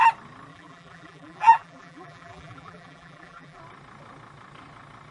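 A small dog barking twice, short high yaps about a second and a half apart, over a vehicle engine idling.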